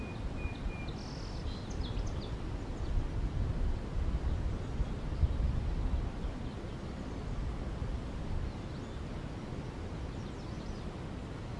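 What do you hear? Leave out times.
Outdoor ambience.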